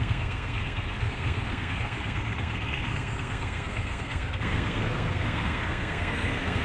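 Steady street traffic noise: a low rumble under an even hiss, with no single vehicle standing out. It shifts slightly about four and a half seconds in.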